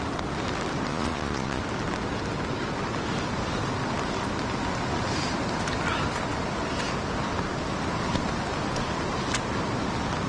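A river running high and fast over rapids, a steady, even rush of water.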